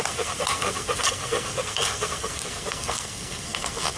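A dog panting with quick, even breaths, about three a second.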